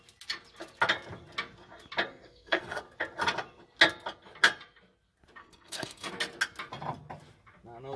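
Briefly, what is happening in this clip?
Steel safety chains being handled and hooked onto a fifth-wheel hitch.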